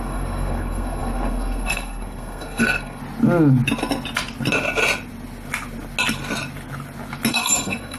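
Steel knife and fork clinking and scraping on a ceramic plate while cutting food, in scattered sharp clicks, with a burst of the loudest clinks near the end.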